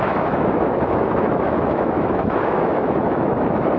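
Strong wind buffeting the camera microphone in a steady rumble, over water rushing and splashing along the hull of a heeled Laser 2 sailing dinghy.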